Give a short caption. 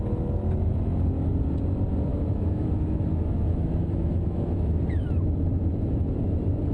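Cabin sound of the RUF CTR 'Yellow Bird's' twin-turbo flat-six under hard racing acceleration. The engine note climbs through the revs and falls back at each gear change, over a heavy, steady drone.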